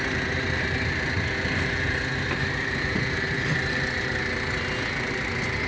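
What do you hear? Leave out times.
Car-carrier truck engine running steadily.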